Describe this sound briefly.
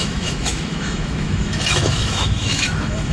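The metal blade of a hand digging tool chopping and scraping into damp soil as a small pit is dug.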